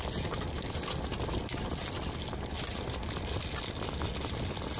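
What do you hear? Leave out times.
Steady low hum of a car's interior.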